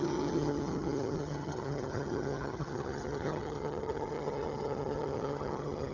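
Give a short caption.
Electric drift cart's motor whining, its pitch rising and falling as the cart speeds up and slows through turns, with its small wheels rumbling on asphalt and wind buffeting the microphone.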